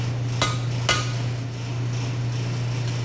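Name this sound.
hammer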